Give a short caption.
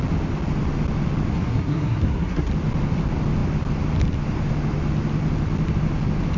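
Steady road and engine noise of a car driving at speed, heard from inside the cabin.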